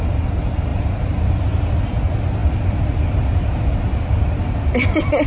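Steady low rumble of a car's running engine heard inside the cabin, with a brief voice sound about four and a half seconds in.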